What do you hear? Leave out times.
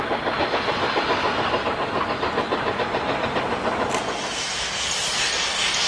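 Narrow-gauge freight cars and caboose rolling past, their wheels making a fast, rhythmic clatter on the rails.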